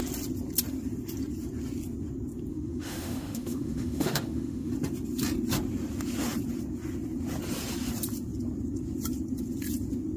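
Small kindling fire crackling in an open-doored folding wood stove, with irregular clicks and snaps as wood is handled and fed in, over a steady low rumble.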